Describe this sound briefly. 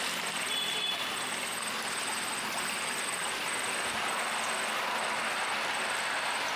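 Forest ambience.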